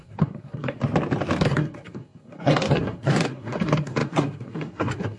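Plastic buckets and containers being pushed and stacked into a tub, knocking against each other in a continuous run of irregular thunks and clatters.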